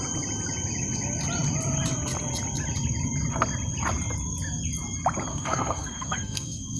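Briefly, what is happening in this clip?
Insects chirring steadily as one constant high thin note. Faint scattered rustles and clicks come in now and then as a nylon gill net is pulled by hand over the side of a boat.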